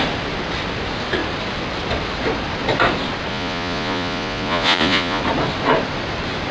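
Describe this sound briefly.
Aluminum windshield trim strip clicking and knocking against the windshield opening and rubber seal as it is pressed into place by hand. Scattered sharp clicks.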